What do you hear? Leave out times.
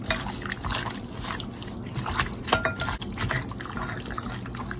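Irregular wet squelching and clicking of raw marinated pork pieces being squeezed and tossed by a plastic-gloved hand in a ceramic bowl, working in soy-and-ginger-scallion marinade and cornstarch.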